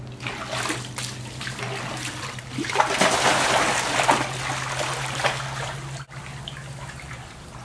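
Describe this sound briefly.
A German Shorthaired Pointer splashing through water in several bursts.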